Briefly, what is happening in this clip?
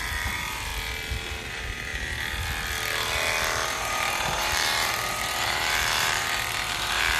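Premier One electric sheep-shearing clippers running steadily.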